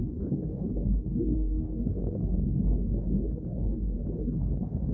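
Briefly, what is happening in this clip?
Underwater ambience: a steady, low, muffled rush of water.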